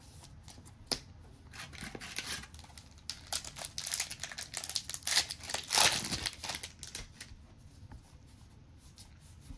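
Trading cards and a booster-pack wrapper being handled: rustling, crinkling and clicking of card stock and foil wrapper as a pack is opened and its cards pulled out. The sound is loudest a little past the middle.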